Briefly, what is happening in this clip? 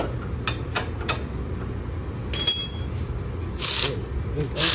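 Metal suspension parts and hand tools being handled on a car's rear suspension.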